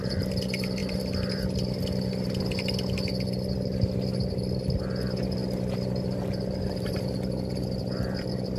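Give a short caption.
Steady outdoor drone: a low machine-like hum with a thin insect-like buzz above it.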